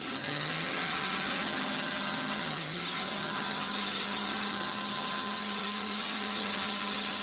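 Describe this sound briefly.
Electric mixer grinder with a small jar running, grinding green chillies and mint leaves fine.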